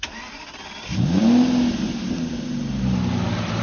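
Car engine starting: a click, a short low rumble, then about a second in the engine catches and revs up, holding a steady fast run afterward.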